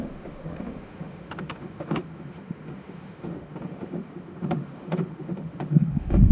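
Hands-on work noise from refitting a van's plastic door trim panel: scattered light clicks and taps of plastic and tools. About five and a half seconds in, a louder rough rumbling noise takes over.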